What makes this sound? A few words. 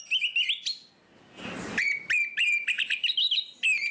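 thrush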